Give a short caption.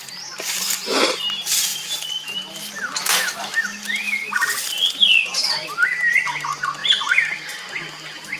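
Small birds chirping in many short, rising and falling calls, over the rustle of leafy branches being pushed through brush. A few sharp cracks stand out.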